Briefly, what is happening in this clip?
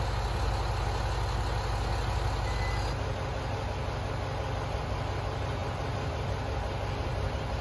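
A vehicle engine running steadily at idle, a low even hum.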